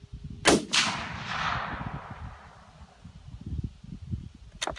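A single shot from a .300 WSM Browning A-Bolt hunting rifle fitted with a muzzle brake, fired under a second in. Its loud report echoes away over about two seconds. Two sharp clicks follow near the end.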